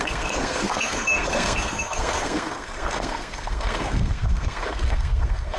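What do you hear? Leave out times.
Shallow river water rushing and splashing around someone wading in it.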